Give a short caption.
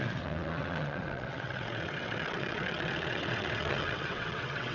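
Toyota LandCruiser 70-series engine working hard in low gear up a soft sand track.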